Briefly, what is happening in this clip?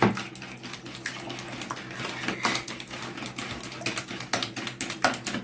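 Metal spiral whisk beating eggs, sour cream and mayonnaise in a bowl.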